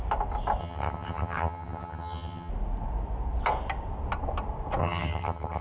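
Scattered metallic clicks and taps, a dozen or so in two clusters, as a trash whipper (row cleaner) and a steel hand tool are worked against the mounting bracket of a John Deere planter row unit, with a low steady rumble underneath.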